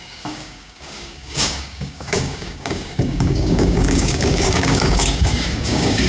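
Rustling and sharp clicks with a metallic jangle as a door's lock and handle are worked, louder from about three seconds in.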